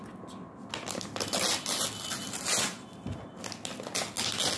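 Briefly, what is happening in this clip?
Gift wrapping paper being torn open and crumpled by hand.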